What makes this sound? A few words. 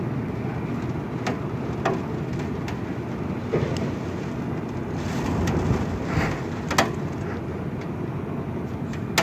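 wind and rain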